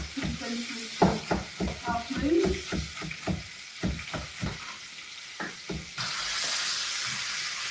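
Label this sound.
knife chopping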